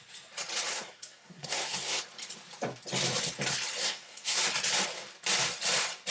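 Tissue paper rustling and crinkling as it is pulled out of a sneaker box, in a series of irregular bursts.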